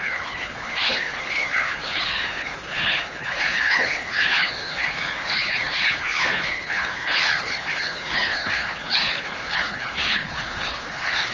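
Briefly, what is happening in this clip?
A continuous din of many birds calling over one another.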